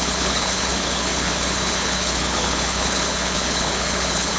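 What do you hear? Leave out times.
Wood-Mizer LT40Wide portable band sawmill running steadily at working speed, its engine and band blade going without a break.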